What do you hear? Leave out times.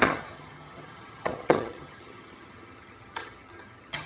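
Kitchen handling sounds from a plastic food container and a wooden spoon on a counter.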